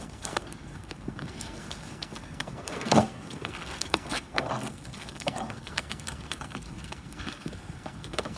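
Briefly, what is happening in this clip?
Hooves of a group of deer clicking and tapping on stone paving as they shuffle and crowd close.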